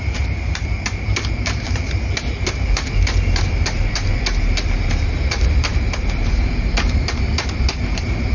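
Scissor points stabbing repeatedly into a block of ice in a plastic bag to crack it: sharp, irregular knocks at about three a second, over a steady low rumble.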